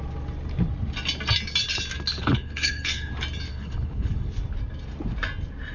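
A small boat's motor running at low speed, with a run of metallic clinking and rattling from gear on board from about a second in until about four seconds in.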